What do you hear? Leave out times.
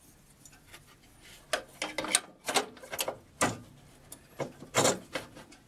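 Handling noise as model boilers are fitted into a brass hull.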